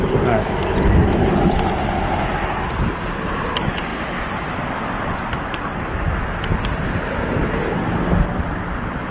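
Steady wind rush on the microphone and the rumble of bicycle tyres on pavement as a bicycle rides down a city street, with a few faint ticks.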